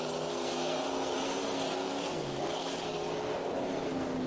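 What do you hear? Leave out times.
Lifted Chevrolet Silverado mud truck on tractor tires running hard through a mud pit. Its engine revs rise and fall in long swells over the noise of churning mud.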